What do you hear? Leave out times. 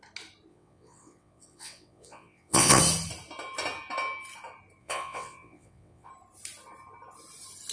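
Scattered faint clicks and ticks of a plastic fan blade being handled and tightened onto a small DC motor's shaft.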